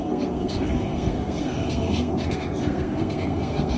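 Marker pen writing on paper: short, irregular scratchy strokes as letters are drawn.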